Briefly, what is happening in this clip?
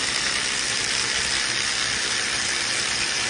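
Three cordless impact drivers (a DeWalt, a Makita and a third) hammering long screws into a tree stump at once, a fast mechanical rattle.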